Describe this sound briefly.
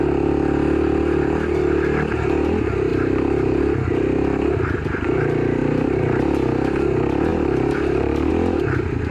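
Kawasaki KLX300's single-cylinder four-stroke engine running steadily under way, with some clatter.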